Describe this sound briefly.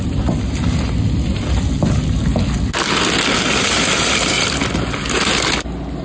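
Chopped cooked chicken tipped off a paper plate into a skillet of hot cream sauce and stirred in with a wooden spoon, with soft knocks and scrapes.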